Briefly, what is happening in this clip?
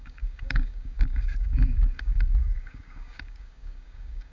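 Thin sea ice cracking and breaking up.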